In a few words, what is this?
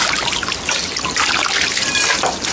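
water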